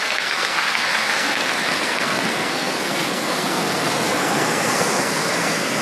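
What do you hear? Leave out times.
Ocean surf washing over a pebble and cobble beach, the stones tumbling and clacking against each other in the moving water: many small sharp clicks over a steady rush of water.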